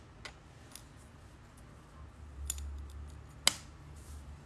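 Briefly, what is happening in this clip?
Light clicks and taps of fingers handling the smartphone that is recording.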